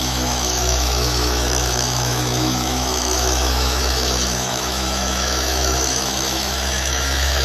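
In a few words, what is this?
orbital polisher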